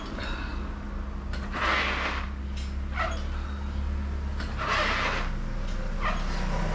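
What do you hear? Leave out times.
A man breathing out hard with each abdominal crunch.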